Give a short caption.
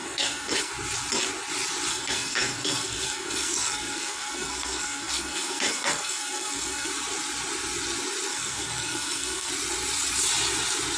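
Dried-fish chutney mixture sizzling in oil in a frying pan, with a steady hiss.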